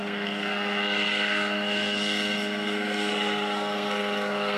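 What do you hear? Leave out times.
Fresh Breeze BulliX paramotor trike's engine and pusher propeller droning at a steady pitch as it flies past overhead.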